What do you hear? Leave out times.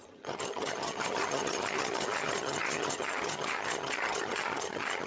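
Game-show prize wheel spinning, its pointer flapper clicking against the pegs.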